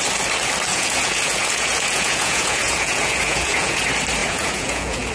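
Stadium crowd applauding, fading toward the end.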